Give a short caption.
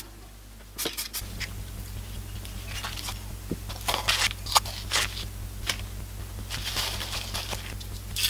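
Aerosol spray paint can being shaken, its mixing ball rattling in quick, even clicks, broken by a pause and later turning uneven, with short spray hisses.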